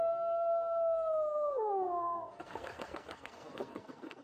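A single long wolf howl that holds one steady pitch, then drops and fades about two seconds in. It is followed by a couple of seconds of rapid crackling clicks and hiss.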